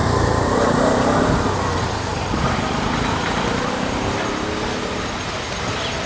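Ashok Leyland diesel bus engine running as the bus moves past, loudest at the start and fading away, with its engine note shifting in pitch about two seconds in.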